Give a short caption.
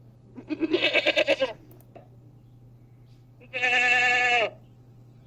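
Domestic goats bleating.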